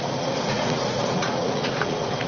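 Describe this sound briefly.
D51 steam locomotive standing in steam, giving a steady hiss with a few scattered clicks.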